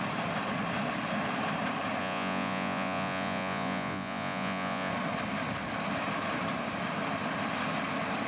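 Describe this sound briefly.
Case IH Axial-Flow 8230 combine harvester running steadily under load while cutting wheat: a continuous engine and threshing drone.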